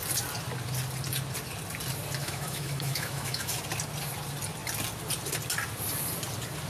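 Long-tailed macaques eating at close range: scattered small, wet clicks and smacks of chewing, with a steady low hum underneath.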